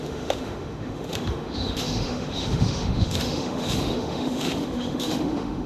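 Footsteps of a person walking at an even pace. A small songbird sings a quick run of short high chirps from about one and a half seconds in until about six seconds.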